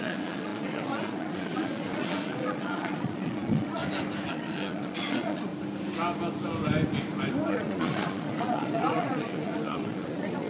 Piazza Sordello 46100 Mantua, Italien - People
recorded with iPhone 4s, Hindenburg Field Recorder